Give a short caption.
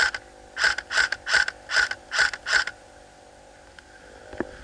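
Airsoft rifle firing.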